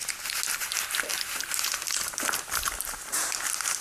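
Yellow rubber glove rubbing back and forth over a clear plastic sheet laid on paper, making a dense, irregular crinkling and crackling.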